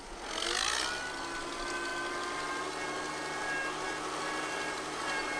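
1952 Oliver 88 row-crop tractor's six-cylinder engine speeding up, its pitch rising about half a second in, then running steadily as the tractor drives ahead.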